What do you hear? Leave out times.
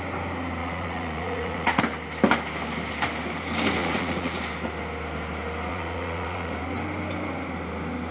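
Tata Hitachi 200 hydraulic excavator's diesel engine running steadily while its bucket digs into broken rock.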